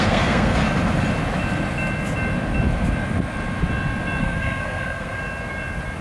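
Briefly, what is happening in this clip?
Freight train of tank cars and covered hopper cars rolling past on steel wheels, with wind on the microphone.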